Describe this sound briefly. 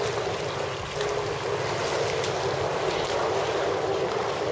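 Swimmers' strokes splashing and churning the pool water in a continuous wash, with many short sharp splashes scattered throughout, as they swim a single-arm freestyle drill.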